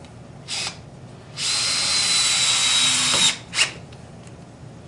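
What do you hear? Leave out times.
Festool cordless drill/driver driving a screw.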